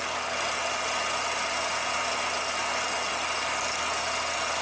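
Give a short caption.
A machine running steadily under a constant hiss, with a faint high whine, unchanging throughout.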